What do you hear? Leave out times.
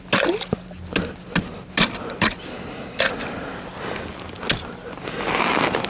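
Ice chisel striking and chipping the thin ice crust that has frozen over an ice-fishing hole: a series of about fifteen sharp, irregular knocks.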